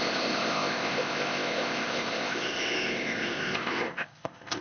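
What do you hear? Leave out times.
Ninja Professional countertop blender running on a thick, frozen smoothie-bowl mix of banana and cauliflower.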